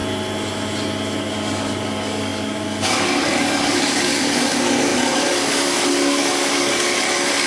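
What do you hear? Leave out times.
CNC band saw working an automatic mitre-cut cycle: a steady electric and hydraulic hum.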